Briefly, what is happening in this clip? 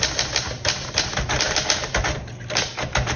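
1947 Royal Quiet Deluxe manual typewriter typed on briskly: quick runs of sharp key and typebar strikes.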